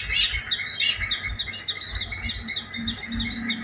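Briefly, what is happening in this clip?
Several birds chirping and singing together in a morning chorus, with quick repeated notes and trills overlapping.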